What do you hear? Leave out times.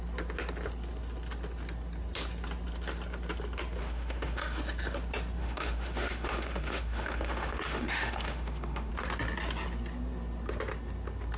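Hands working a diecast model car free of its cardboard and plastic packaging: scattered clicks, scrapes and crinkling, over a steady low hum.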